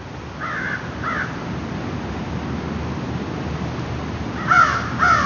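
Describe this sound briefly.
A crow cawing.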